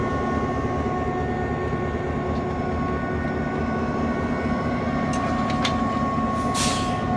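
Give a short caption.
EMD GP7 diesel-electric locomotive with a 16-cylinder 567 engine, running with a steady whine as it moves slowly past, shoving a dead steam locomotive.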